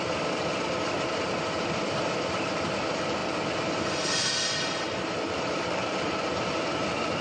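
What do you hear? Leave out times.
Milling machine running, its spiral end mill cutting a hexagon flat into a metal fitting on a rotary table.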